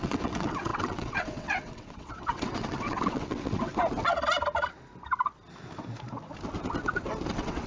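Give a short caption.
A mixed flock of chickens, turkeys and Muscovy ducks calling and clucking as they crowd out of their night coop, with the fluttering of wings as birds flap down from the doorway.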